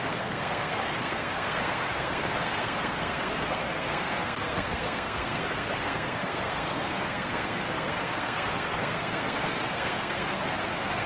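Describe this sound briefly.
A steady, even rushing hiss that does not change.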